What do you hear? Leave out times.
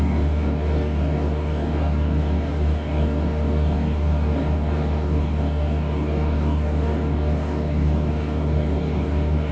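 Cockpit noise of a Pipistrel Virus light aircraft in flight: its Rotax 912 four-cylinder engine and propeller running at a steady power setting, giving an even, unchanging drone with a strong low hum.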